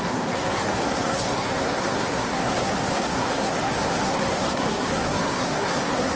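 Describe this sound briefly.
Shallow stream flowing over gravel: a steady rush of water with fine trickling and splashing.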